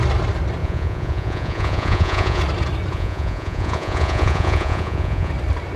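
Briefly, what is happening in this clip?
English Electric Class 37 diesel locomotive approaching at low speed, its V12 diesel engine running steadily and growing louder as it draws near.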